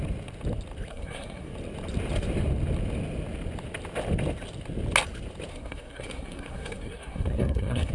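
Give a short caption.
Mountain bike riding fast downhill on a dry dirt trail: tyres running over loose dirt and stones and the bike rattling, with sharp knocks over bumps and a low rumble of wind on the camera's microphone that rises and falls in surges.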